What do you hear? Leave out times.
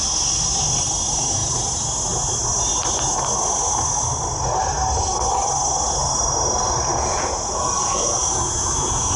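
Steady chorus of insects, a continuous high-pitched drone.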